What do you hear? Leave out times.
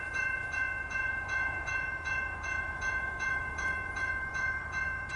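Freight train rolling past with a steady low rumble.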